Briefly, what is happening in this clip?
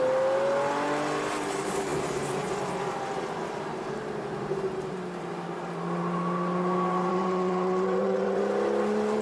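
Porsche 911 GTS (991.1) naturally aspirated 3.8-litre flat-six heard from inside the cabin, accelerating and shifting. The engine pitch climbs repeatedly and drops back, with a long climb late on, over road and wind noise.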